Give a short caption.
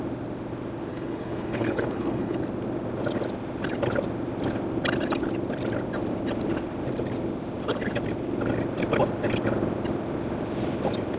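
Road and engine noise inside a moving car, picked up by a phone in a dashboard cradle and sped up fourfold, so it runs as a raised, steady hum.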